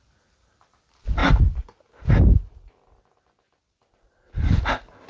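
Three short, heavy bursts of noise close to the microphone, each about half a second long: two about a second apart near the start, a third about two seconds later.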